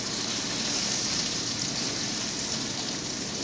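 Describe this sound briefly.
Butter sizzling and spitting in a frying pan as breaded pike fillets fry, a steady crackling hiss.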